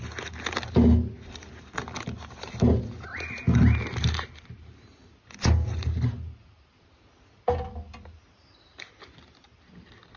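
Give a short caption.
A paper butter wrapper crinkling and tearing as a block of butter is unwrapped and cut with a knife, in several bursts with a few sharp knocks among them.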